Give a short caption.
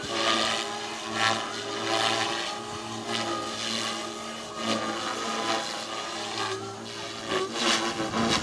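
Radio-controlled model helicopter flying overhead: a steady mechanical drone from its power unit and rotor, with repeated whooshing swells from the blades as it manoeuvres.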